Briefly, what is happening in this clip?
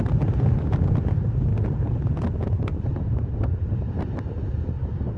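Boeing 757 jet engines at takeoff thrust during the takeoff roll.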